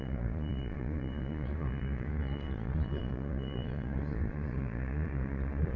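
Steady low rumble of background noise, with a faint high-pitched beep repeating about twice a second that stops about three and a half seconds in.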